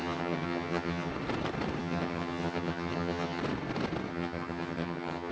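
Motorcycle riding along, a steady engine and road rumble mixed with wind noise buffeting the helmet microphone.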